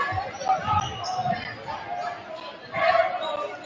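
Basketball being dribbled on a hardwood gym floor, a series of low bounces, under the echoing voices of players and spectators in the gym.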